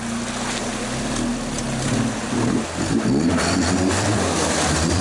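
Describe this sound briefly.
Off-road mud truck's engine running.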